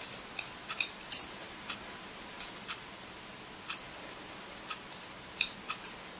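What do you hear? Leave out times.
Knitting needles clicking faintly and irregularly, sometimes two or three clicks in quick succession, over a near-silent room.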